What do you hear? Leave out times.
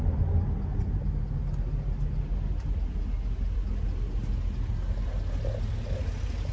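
The 2004 Chevrolet SSR's 5.3-litre V8 idling steadily with a low rumble.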